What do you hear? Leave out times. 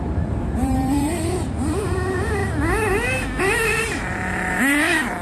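Thunder Tiger EB4 S3 nitro buggy's .28 two-stroke glow engine on 16% nitro, revving up and down again and again as the car is driven.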